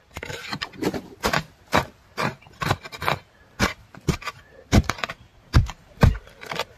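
A long-handled, narrow-bladed digging hoe chopping into loose soil, with irregular strikes about two or three a second and the loudest blow near the end. The hoe is digging out a winter bamboo shoot.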